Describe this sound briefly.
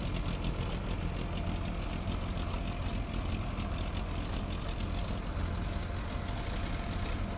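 Diesel engine of an ACE DI-6565 tractor running steadily close by, mixed with other tractor engines running.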